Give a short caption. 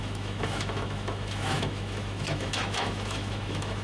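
Scattered clicks, taps and rustles of cables and plastic connectors being handled, routed and pushed into place inside a PC case, with a few sharper knocks, over a steady low hum.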